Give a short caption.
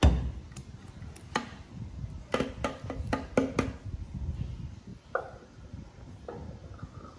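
A spatula scraping and knocking against a glass bowl as thick green herb sauce is poured and scraped into it. The taps and clunks come at uneven intervals.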